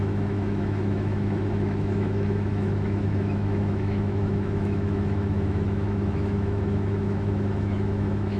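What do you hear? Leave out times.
Fisher & Paykel Washsmart WA8560G1 top-load washing machine running mid-cycle, its motor giving a steady hum under the churning of the load in the tub.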